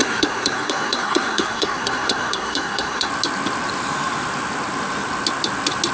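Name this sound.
hand tool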